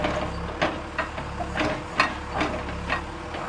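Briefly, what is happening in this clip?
John Deere backhoe loader's diesel engine running steadily while it digs a ditch.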